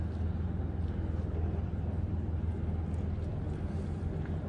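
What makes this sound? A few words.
engine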